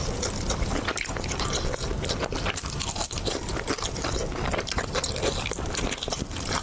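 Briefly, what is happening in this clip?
Close-miked ASMR eating: biting into and chewing sauce-glazed fried chicken wings, a dense run of small crackles and mouth clicks.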